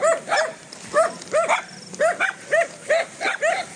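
A dog barking over and over, a steady run of short barks about three a second.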